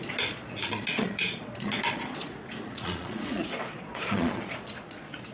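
Eating utensils clicking and clattering against dishes: a run of short, sharp clicks, thick for the first two seconds, then fewer and further apart.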